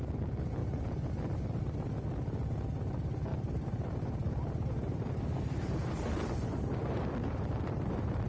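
Steady low rumble of a moving vehicle's engine and road noise, with wind buffeting the microphone. About five and a half to six and a half seconds in, an oncoming truck passes with a brief rushing whoosh.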